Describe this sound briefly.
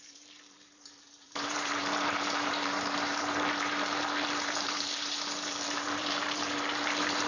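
Anchovies (netholi) coated in a chilli and cornflour marinade being deep-fried in hot coconut oil.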